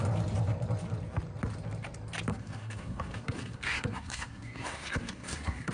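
Basketball game play: a basketball bouncing and players running on the court, heard as irregular sharp thuds.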